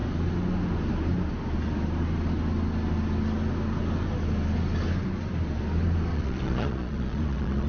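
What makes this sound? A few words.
excavator engine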